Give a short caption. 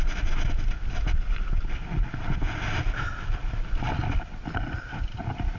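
Mountain bike riding fast down a rough dirt trail, heard from a camera on the bike or rider: a constant low wind rumble on the microphone, broken by many sharp knocks and rattles as the bike hits roots and bumps.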